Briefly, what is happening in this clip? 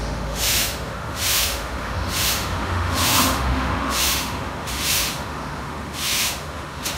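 Long-handled grass broom sweeping a tiled courtyard.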